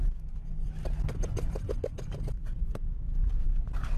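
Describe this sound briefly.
Irregular wooden knocks and thuds with scraping as logs are lifted, carried and set down, over a steady low rumble.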